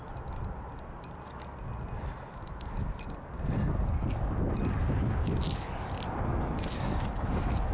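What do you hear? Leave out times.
Trad climbing rack of cams and carabiners jingling and clinking on a climber's harness as he moves up the crack, with many small metallic clicks.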